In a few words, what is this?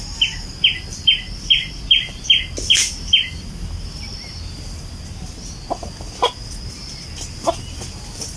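rooster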